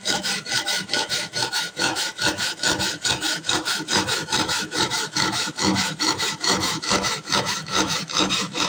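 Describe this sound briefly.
Hand saw cutting through a laminated wood sheet in quick, steady back-and-forth strokes.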